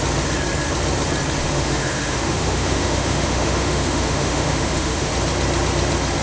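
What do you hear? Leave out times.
1985 Oldsmobile Cutlass 442's V8 engine idling steadily, running again after 22 years parked.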